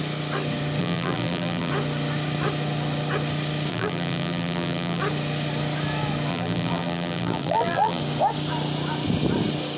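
Dog barking repeatedly in short, evenly spaced barks, with a few louder yelps about seven to eight seconds in, the excited barking of a coursing dog held back from the lure. A steady low hum runs underneath and cuts off about nine seconds in.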